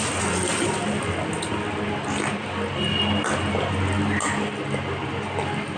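Close-miked eating sounds: a gloved hand squishing and mixing rice and chicken curry, with wet chewing. There are a few sharp clicks, one as a metal cup is raised to drink, over a steady low hum.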